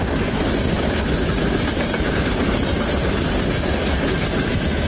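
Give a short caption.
Freight cars of a manifest train rolling past at speed.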